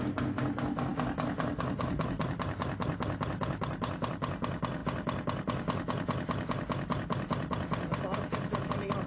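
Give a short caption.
Devanti portable washing machine (PWM-S-46-BU) on its spin cycle: the motor runs steadily as the spin basket, held onto the agitator by cable-tie locks, whirls with a fast, even pulsing.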